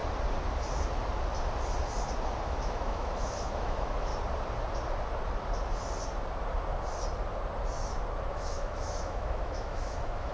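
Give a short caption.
Outdoor ambience at the webcam microphone: a steady low rumble of background noise.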